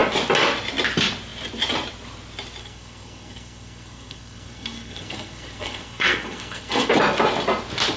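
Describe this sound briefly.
Steel forge box being tipped up off its base and lowered back: clanks and knocks of metal on metal, in two bursts with a quiet stretch between them.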